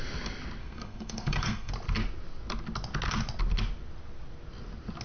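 Keystrokes on a computer keyboard: a handful of separate key presses at irregular intervals with short pauses between them.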